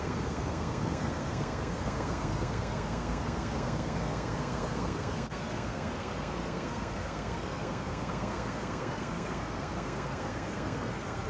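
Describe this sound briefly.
Fast mountain creek rushing over rocks in a canyon: a steady, even rush of whitewater.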